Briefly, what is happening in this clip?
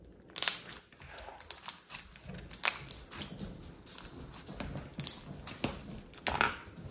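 A translucent red slime with dark bits mixed in is stretched, pressed and squeezed by hand. After a short quiet start it gives irregular sticky crackles and pops, with a few louder snaps.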